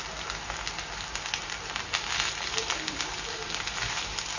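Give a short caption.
Irregular clicks and scrapes of a metal spoon against a frying pan as cooked rice is stirred and folded, over a faint steady hiss.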